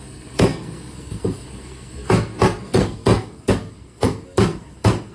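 Meat cleaver chopping through roast duck on a thick round chopping block: about a dozen sharp chops, two slow ones at first, then a quicker run of roughly three a second, and one last chop at the end.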